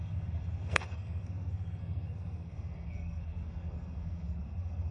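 A golf club striking the ball off the tee: one sharp crack about half a second in, over a steady low rumble of wind on the microphone.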